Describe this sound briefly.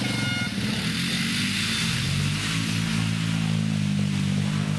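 Quad ATV engines revving hard as they churn through deep mud.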